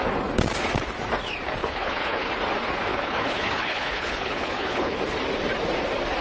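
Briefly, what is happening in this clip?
Explosive demolition charges firing at the base of a tall chimney.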